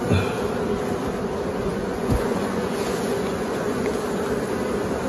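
Honeybees buzzing in a steady hum around an opened hive, with two brief knocks, one about half a second in and one near the middle.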